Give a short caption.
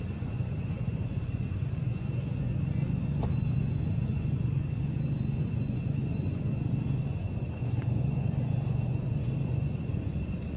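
Insects trilling steadily on a high, unbroken tone, over a low steady rumble.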